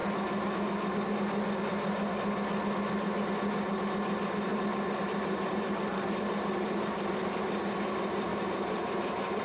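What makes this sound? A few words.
diesel locomotive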